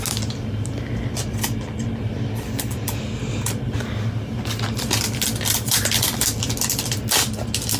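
Foil trading-card pack wrapper crinkling and cards being handled: a scatter of light rustles and clicks, busier in the second half, with one sharp snap near the end.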